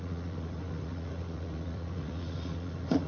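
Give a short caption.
Steady low hum.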